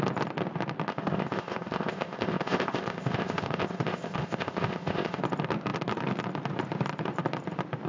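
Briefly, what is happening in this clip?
Fireworks finale.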